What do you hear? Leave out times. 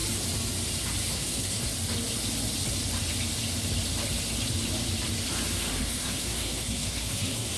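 Pieces of raw cow's brain sizzling as they are laid into a hot frying pan to sear.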